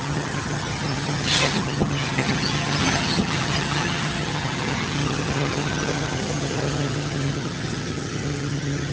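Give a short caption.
Steady low rumble of a motor vehicle's engine.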